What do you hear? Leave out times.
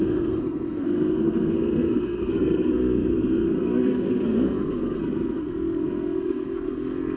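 KTM two-stroke dirt bike engine running under way on a trail, its pitch rising and falling as the throttle is rolled on and off.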